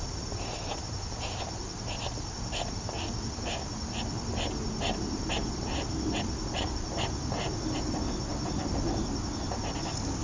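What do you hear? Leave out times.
Felt-tip marker colouring on paper.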